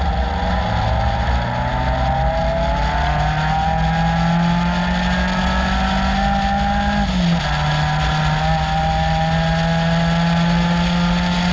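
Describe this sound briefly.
Caterham Seven's 2.3-litre Ford Duratec four-cylinder engine at racing speed. Its pitch climbs steadily through the revs and falls back several times.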